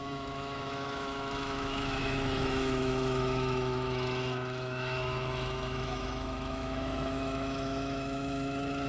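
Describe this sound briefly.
Large radio-controlled scale model Bell 47G helicopter in flight, its engine and rotors making a steady pitched hum.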